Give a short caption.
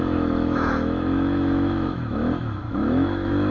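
Dirt bike engine being ridden through snow, its pitch rising and falling repeatedly with the throttle.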